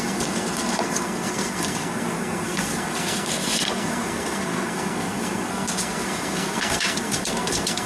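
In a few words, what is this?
handling noise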